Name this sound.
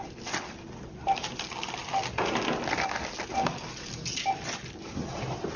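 barcode scanner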